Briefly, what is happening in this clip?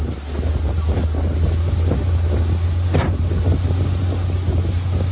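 Longtail boat's inboard engine running steadily under way, a constant low drone, with wind buffeting the microphone and water rushing past the hull.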